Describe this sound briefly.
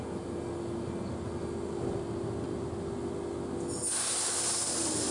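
A double-deck electric train standing at the platform, humming steadily.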